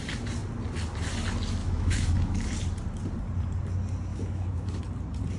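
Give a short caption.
Close rustling and scattered small clicks from a phone being carried in the hand, over a steady low hum.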